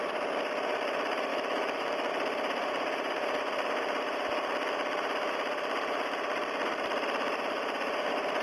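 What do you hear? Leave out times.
Home sewing machine running fast and steadily, straight-stitching through a quilt with its needle going at a rapid, even pace.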